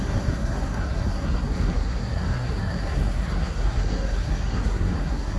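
Ozonizer 2C water treatment machine running, its hose bubbling into a jar of water: a steady machine noise over a low rumble.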